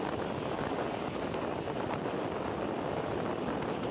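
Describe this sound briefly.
Steady rush of wind and engine noise from a motorcycle riding along a highway at speed, with no change in pace.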